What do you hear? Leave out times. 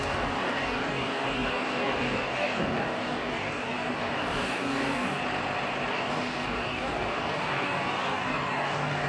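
Hyundai Robex 250NLC-3 crawler excavator's diesel engine running steadily while its hydraulics work the boom, arm and bucket.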